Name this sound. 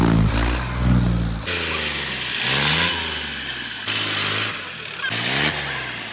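tractor engine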